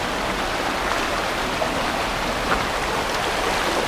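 A shallow creek flowing over gravel and stones: a steady rush of running water.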